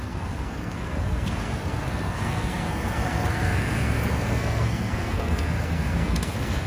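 City traffic at a busy intersection: a steady rumble of engines and tyres, growing louder a little over half a second in.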